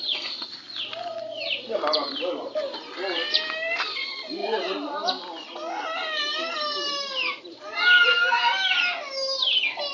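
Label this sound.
bird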